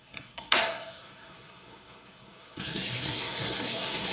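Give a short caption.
Hand-cranked apple peeler-corer working an apple through its blades.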